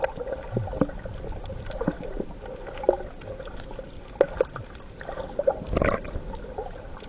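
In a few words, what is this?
water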